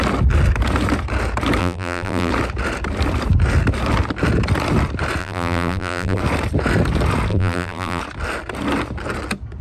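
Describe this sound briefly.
Pull-cord manual food chopper being worked with repeated pulls, its spinning blades scraping and clattering through fried chicken with its crispy crust and chunks of apple, onion and celery.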